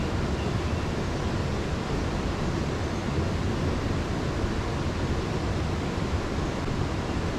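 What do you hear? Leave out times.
Steady, even rushing noise that does not change.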